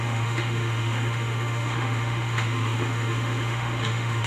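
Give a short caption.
Komatsu PC75UU mini excavator's diesel engine running.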